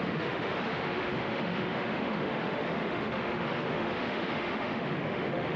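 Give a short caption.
Heavy ocean surf breaking against a rocky coastline: a loud, steady roar of crashing water that starts abruptly.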